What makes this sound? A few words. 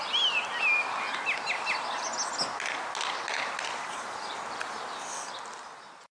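outdoor ambience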